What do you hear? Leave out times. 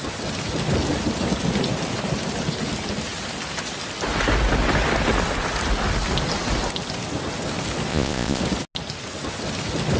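Steady heavy rain pouring.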